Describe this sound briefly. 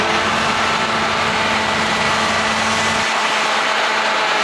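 CAT 330C Longfront excavator's diesel engine and hydraulics running steadily as it digs and swings with a load of gravel.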